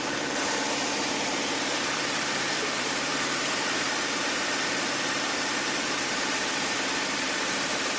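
Steady drone of a Van's RV-6 light aircraft's piston engine and propeller heard from inside its cockpit in flight, mixed with an even rush of wind noise.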